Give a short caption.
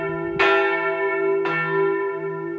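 The largest bell of Fiesole cathedral's six-bell Rafanelli ring, tuned to E3, swung full circle (a distesa) for the weekday noon call.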